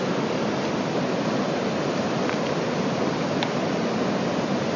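The Tiroler Ache, an alpine river in high water, rushing past with a steady roar ("Getöse").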